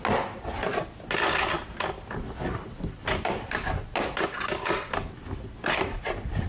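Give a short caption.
Hand ratchet clicking in short back-and-forth strokes, in irregular bursts, as a nut is snugged up.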